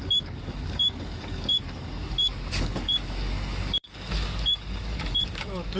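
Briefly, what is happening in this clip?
A container lorry's diesel engine running as heard inside the cab while the truck creeps forward.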